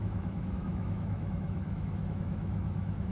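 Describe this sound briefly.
DART light rail train running, a steady low hum and rumble heard on board. A faint steady whine comes and goes a few times over it.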